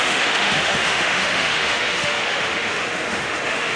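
Spectators in a sports hall applauding, a dense even patter that eases off a little near the end.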